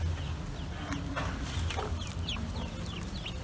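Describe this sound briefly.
Ducklings peeping faintly, many short high calls scattered throughout.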